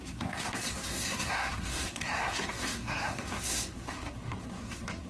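A woman breathing hard through her mouth, short quick breaths about one a second, in pain from the burn of an extremely hot chili chip.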